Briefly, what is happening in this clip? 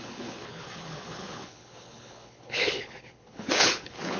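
Domestic cat hissing defensively at an unfamiliar cat.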